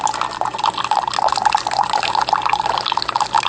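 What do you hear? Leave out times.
A thin stream of coffee from a Keurig B140 commercial brewer pouring into a ceramic mug, a steady trickling splash as the cup fills during the brew.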